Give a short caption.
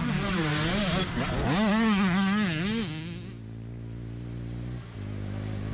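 Youth dirt bike engine revving hard through a muddy water crossing, its pitch rising and falling rapidly as the throttle is worked, with mud and water spraying from the rear wheel.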